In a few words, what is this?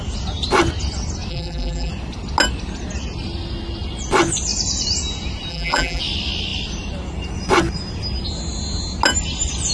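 knocking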